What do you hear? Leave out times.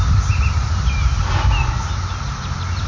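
Outdoor ambience.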